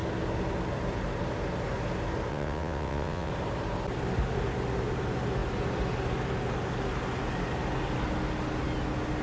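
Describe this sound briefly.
Moored offshore vessel's engines running at the berth: a steady low machinery hum with a few faint knocks.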